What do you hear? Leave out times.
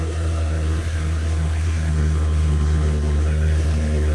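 Scooter engine running steadily under load while climbing a steep road, over a heavy low rumble.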